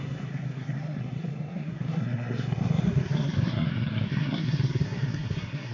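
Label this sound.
road traffic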